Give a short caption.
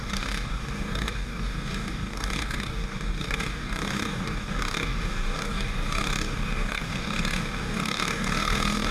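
Racing go-kart engine at full throttle, heard on board the kart. Its pitch rises and falls as the driver brakes and accelerates through the corners.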